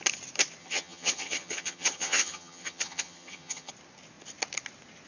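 Crinkling and clicking of small printed sample packets being handled and turned over, in quick irregular crackles that thin out about halfway through.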